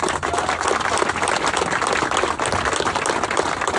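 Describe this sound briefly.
Audience applauding.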